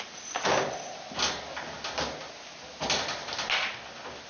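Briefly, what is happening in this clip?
Wire cage rattling and clanking as kittens climb and scramble against its bars, in a series of sudden clatters, some ringing briefly.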